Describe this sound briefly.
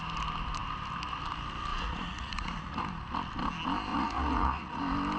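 Motocross bike engine being ridden hard, revving up and down through the gears.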